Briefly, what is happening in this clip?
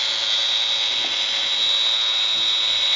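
Small electric motor and plastic gearing of a K'NEX robot running, a steady high-pitched whine with a whirring rattle underneath that holds without a break.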